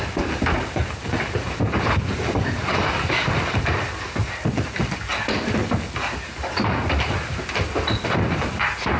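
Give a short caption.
Scuffle and chase around a room: a dense, irregular run of thumps, bangs and knocks from running feet and furniture being knocked about.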